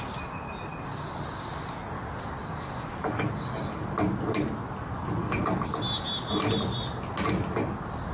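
Irregular metal clicks and clanks starting about three seconds in, as a four-pin spline nut removal socket is fitted to the front hub spindle nut of a Ford F-350 and worked with a wrench. Faint bird chirps in the background.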